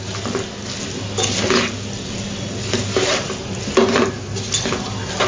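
Plastic spatula stirring and tossing noodles in a nonstick pot on the heat: irregular scraping strokes, the loudest about four seconds in, over a light sizzle.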